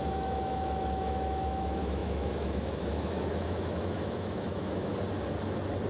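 Aircraft engines droning steadily in flight, a constant low hum under an even rush of noise. A steady mid-pitched tone runs through the first two and a half seconds and then stops, and a faint high whine comes in near the end.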